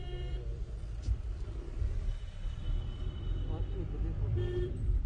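Car engine and road noise heard from inside the cabin while driving, with a vehicle horn sounding for about a second at the start and shorter, fainter horn-like tones later.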